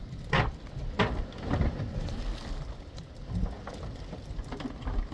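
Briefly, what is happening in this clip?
A cast net full of ballyhoo hauled aboard and dumped on the boat's deck.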